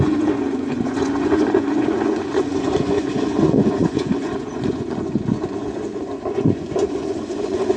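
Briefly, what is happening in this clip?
Mercedes-Benz G500's V8 engine pulling the SUV up a steep, loose, rocky track, its pitch rising and falling with the throttle.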